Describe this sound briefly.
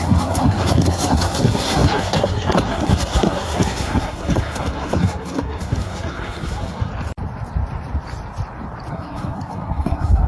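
Hoofbeats of a horse cantering and trotting on grass turf, a run of dull thuds.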